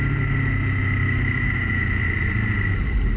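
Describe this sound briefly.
Motorcycle engine running under load with a steady low rumble of wind and road noise and a steady high whine.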